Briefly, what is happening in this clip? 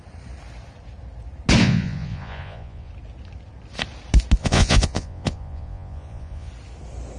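Cracking Ball firecracker going off.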